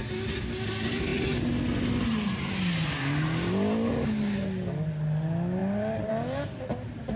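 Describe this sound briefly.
Nissan S14 drift car's engine revving hard as it slides through the corners.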